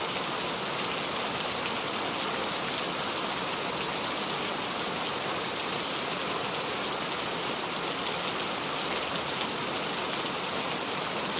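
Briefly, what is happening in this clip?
Steady rain falling, an even hiss of many drops that holds at the same level throughout.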